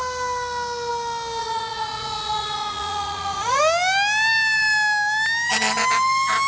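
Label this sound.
fire truck siren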